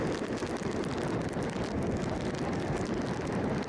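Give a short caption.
Steady rush of wind over the microphone of a moving motorcycle, with the 2007 Triumph Sprint ST 1050's three-cylinder engine running at an even pitch underneath.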